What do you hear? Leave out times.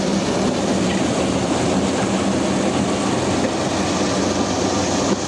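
Tractor-driven thresher starting up.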